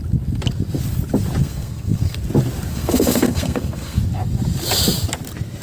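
Uneven low rumble of water and wind around a small outrigger boat drifting at sea. Brief louder noises rise out of it about three seconds in and again about five seconds in.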